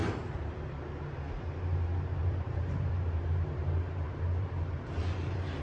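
Vintage Montgomery hydraulic elevator's pump motor running as the car travels up, heard from inside the cab as a low, steady hum that grows stronger about one and a half seconds in.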